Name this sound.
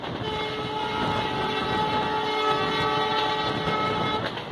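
train horn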